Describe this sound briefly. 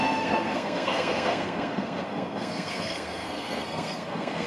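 JR container freight train rolling past.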